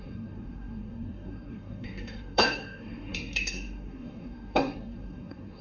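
Glass clinks from handling a glass bottle of woodapple nectar at a table: a loud ringing clink about two and a half seconds in, a quick pair of lighter clinks about a second later, and a knock near five seconds as the bottle is set down on the wooden table.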